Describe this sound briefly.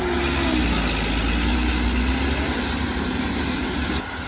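Heavy diesel engine of earthmoving equipment running continuously, its pitch rising and falling as it works under varying load.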